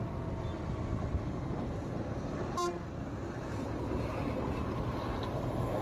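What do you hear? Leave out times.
Steady road and engine noise of a vehicle driving on a highway.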